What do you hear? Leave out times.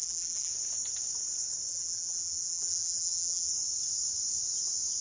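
A dense, steady, high-pitched chorus of insects in tropical forest.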